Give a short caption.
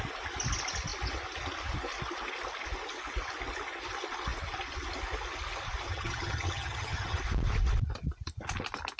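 Steady rushing of a mountain stream, with wind buffeting the microphone in low bumps.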